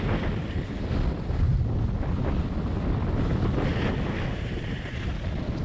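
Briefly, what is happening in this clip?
Wind buffeting a GoPro Hero 7's microphone while snowboarding downhill at speed, a loud steady rumble. Under it.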